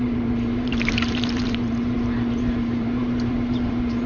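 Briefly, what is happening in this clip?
Eastern bluebird splashing in a birdbath.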